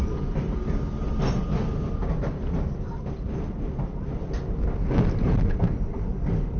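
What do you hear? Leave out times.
R42 subway car running along the track: a loud, steady rumble of steel wheels on rail, with irregular clacks as the wheels pass over rail joints.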